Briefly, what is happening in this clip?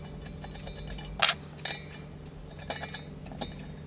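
Scattered metallic clinks and taps of a spanner and brass fittings as plugs, a cover and small nuts are fitted and tightened on a copper miniature locomotive boiler, with a few louder ringing clinks.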